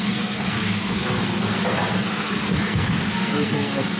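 Steady hiss with a low hum underneath, and a few faint knocks about two and three seconds in.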